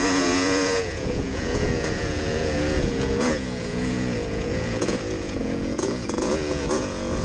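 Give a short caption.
Yamaha YZ465 two-stroke single-cylinder motocross engine running hard under race load, heard from on the bike. Its pitch rises and drops back again and again as the rider works the throttle and gears.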